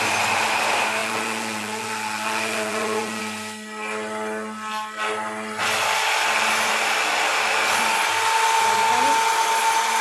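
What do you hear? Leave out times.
Taurus Bapi 1000 stick blender running in a plastic jug, emulsifying egg, garlic and sunflower oil into alioli.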